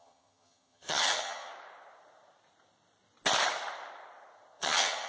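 Three shots from a Browning Buck Mark .22 LR semi-automatic pistol. Each is a sharp crack followed by an echo that dies away over about a second. The first comes about a second in and the last two about a second and a half apart.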